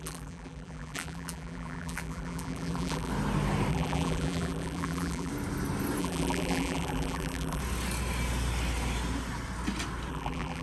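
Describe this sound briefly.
A motor vehicle passing by.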